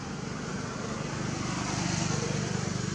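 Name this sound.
background noise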